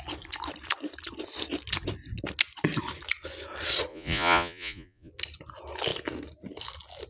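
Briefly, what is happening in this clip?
Close-miked eating of pani puri: crisp, hollow puri shells crunching and cracking between the teeth, with wet chewing of the green chilli pani filling. Irregular sharp crunches follow one another without pause.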